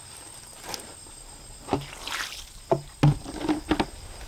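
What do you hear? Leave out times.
Wet clothes being scrubbed and wrung by hand over a plastic washbasin.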